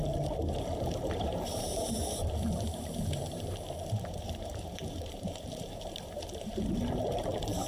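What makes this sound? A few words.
water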